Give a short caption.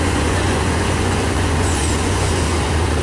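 Diesel train running at a station platform.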